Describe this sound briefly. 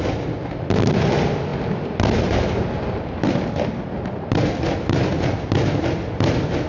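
Daytime fireworks fired from a barge.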